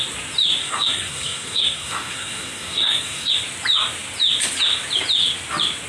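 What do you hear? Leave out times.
A bird chirping repeatedly.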